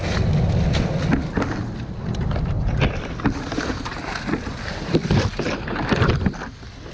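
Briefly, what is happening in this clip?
Dry palm fronds rustling and crackling as they are handled and pushed against close to the camera, over a steady low rumble.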